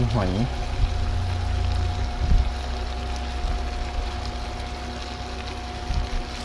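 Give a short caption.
Spaghetti with seafood and sauce sizzling as it stir-fries in a large pan, with sauce poured in from a bottle.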